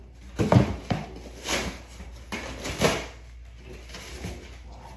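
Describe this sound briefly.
Large cardboard box being broken down by hand: an irregular run of sharp cardboard knocks and slaps, with a few longer rasping rips and scrapes.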